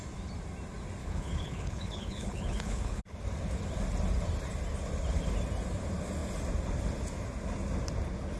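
RA3 "Orlan" diesel multiple unit crossing a steel truss railway bridge: a steady low rumble from the train and its wheels on the bridge. The sound cuts out for a moment about three seconds in.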